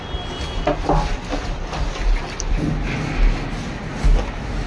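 Rubbing and scraping against the inside wall of a plastic water tank while it is scrubbed clean by hand, with a few dull knocks as a person climbs in and moves about inside it.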